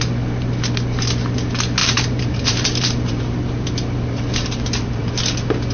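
Aluminium foil crinkling and clicking under fingers as a log of modeling clay is pressed down onto it, a scatter of short sharp ticks over a steady low hum.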